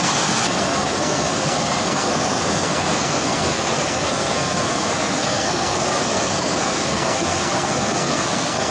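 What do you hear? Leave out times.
Waterfall and river rapids rushing with a steady, loud roar of water.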